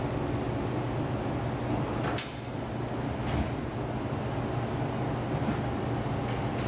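Front rim of a 1998 Suzuki VZ800 Marauder spinning on a truing stand for a runout check: a steady whirring hum, with a few light ticks about two seconds in, again a second later, and several near the end.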